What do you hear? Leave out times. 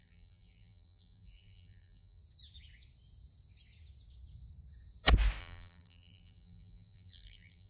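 .22 LR rifle firing Eley Contact rounds: seven sharp shots, the first two close together.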